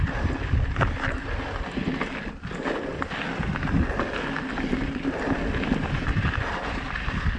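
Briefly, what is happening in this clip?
Wind buffeting an action camera's microphone while a mountain bike rolls along a dirt trail, with the crunch of tyres on gravel and small rattles from the bike.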